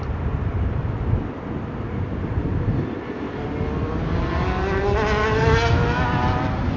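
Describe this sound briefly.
BK117 helicopter flying away, mostly under a low wind rumble on the microphone.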